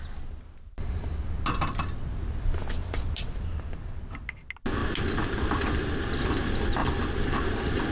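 Scattered light clinks and taps, like camp dishes and utensils being handled. About four and a half seconds in, the sound cuts to a steady wind rush with a single sharp click.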